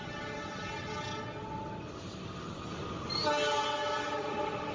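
Diesel locomotive air horn sounding two long multi-note blasts, the second starting about three and a half seconds in, over the steady running rumble of the train.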